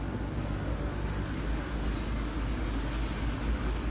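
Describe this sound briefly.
Steady travel noise of a running vehicle or transport.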